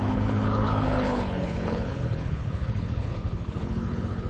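Motorcycle engine running steadily under way, its note easing down a little about one and a half seconds in.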